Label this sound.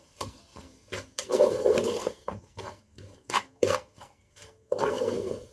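stirring pot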